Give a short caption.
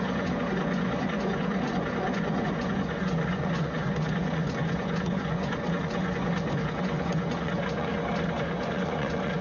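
Metal lathe running with a steady whirring gear drive while a carbide cutoff tool parts off the shaft.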